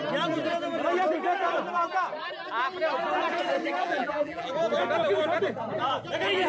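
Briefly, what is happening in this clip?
Several men talking loudly over one another at once in a heated argument, no single voice standing clear.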